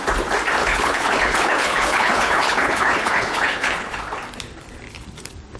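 Audience applauding, a dense patter of many hands clapping that dies away about three and a half to four and a half seconds in.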